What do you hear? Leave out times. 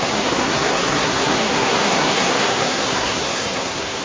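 Ocean waves breaking on a shore: a continuous wash of surf.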